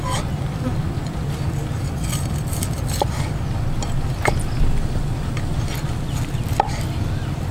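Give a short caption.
A steel cleaver chopping cooked meat on a wooden stump chopping board: scattered knocks.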